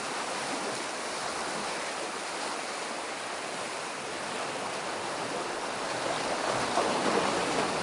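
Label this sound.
sea waves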